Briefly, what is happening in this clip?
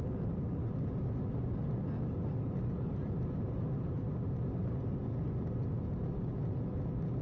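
Cabin noise of an Airbus A320-232 taxiing: a loud, steady low rumble from its IAE V2500 engines at taxi power, with a faint steady tone above it.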